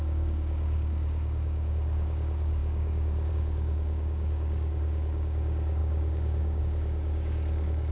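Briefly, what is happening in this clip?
Fishing trawler's inboard diesel engine running steadily at about 1000 rpm, heard from inside the wheelhouse as a constant low hum.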